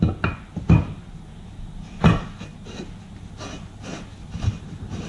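A few short metallic knocks and clicks as a camshaft is set into the cam journals of a Toyota 1UZ-FE V8 cylinder head, the two sharpest at about a second and a half and near two and a half seconds in.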